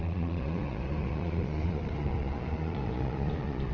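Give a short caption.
Kawasaki C151 MRT train with permanent-magnet synchronous (PMSM) traction motors pulling into a station and braking to a stop.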